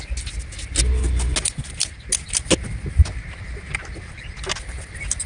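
Sharp clicks and clinks of tools and parts being handled during motorcycle work, with four loud ones in quick succession about one and a half seconds in and a dull thud just after, over a faint steady high whine.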